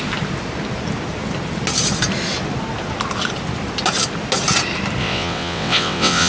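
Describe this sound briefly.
A metal spoon clinking and scraping against a stainless steel bowl while noodles are mixed and eaten.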